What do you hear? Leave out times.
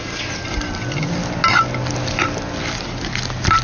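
A spoon stirring and mixing a mayonnaise-dressed shredded chicken salad in a ceramic bowl, with scattered sharp clinks of the spoon against the bowl.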